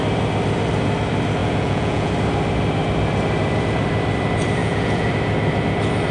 A soundwalk inside the Keleti Railway Station highlighting the extraordinary architectural acoustics of this massive structure. This recordings were originally taken while waiting for the Budapest --> Belgrade night connection. Recorded using Zoom H2n field recorder using the Mid-Side microhone formation.